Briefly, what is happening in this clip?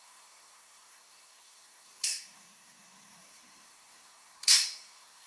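Folding knife action.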